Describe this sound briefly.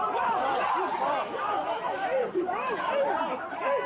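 Many voices talking over one another in a busy crowd, with no single clear speaker, picked up on a body-worn camera.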